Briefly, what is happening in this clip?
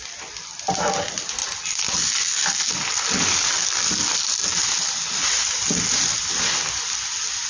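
A radish-stuffed paratha frying in oil on a tawa, sizzling steadily.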